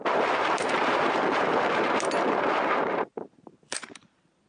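Three single shots from a Palmetto State Armory .22 LR AR-15 pistol upper with an 8.5-inch barrel, each a sharp crack, roughly one and a half seconds apart. Wind buffets the microphone under the first two, then cuts off abruptly, so the third shot comes out of near quiet.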